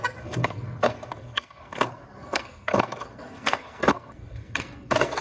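Skateboard flatground tricks on concrete: about a dozen sharp pops and landing clacks of the board, over the low rumble of its wheels rolling.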